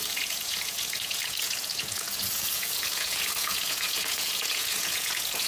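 Chicken pieces frying in hot oil in a pan: a steady sizzle full of small crackles and pops as the meat browns.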